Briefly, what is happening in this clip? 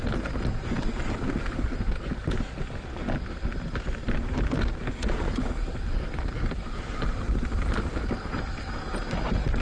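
Commencal Meta full-suspension mountain bike riding down a dirt singletrack: tyres rolling on dirt, with frequent knocks and rattles from the bike over bumps and roots.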